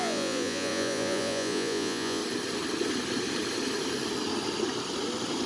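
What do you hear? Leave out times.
Shallow stream running steadily over stones, an even rushing of water around wading feet.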